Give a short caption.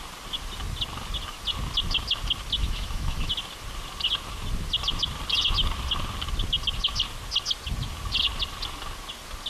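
A flock of common redpolls calling: quick bursts of short, dry chit notes, many birds at once, coming and going. Intermittent low rumbles run underneath.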